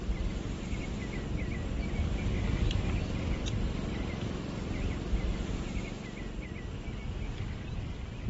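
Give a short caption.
Outdoor ambience: a low wind rumble on the microphone.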